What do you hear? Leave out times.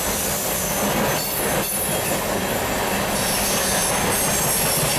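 Freight cars of a long mixed freight train rolling past at speed: a steady loud rumble and clatter of steel wheels on rail, with thin high squeals from the wheels coming and going.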